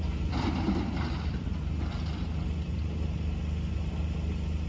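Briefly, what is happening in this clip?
Diesel engines of excavators and dump trucks running steadily.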